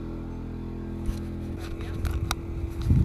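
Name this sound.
generator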